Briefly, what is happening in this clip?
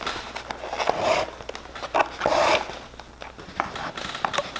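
Leather boot upper being hand-stitched with waxed linen thread.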